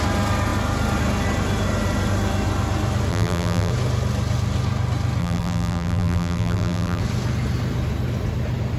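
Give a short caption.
Freight train rolling past: continuous rumble and clatter of cars on the rails.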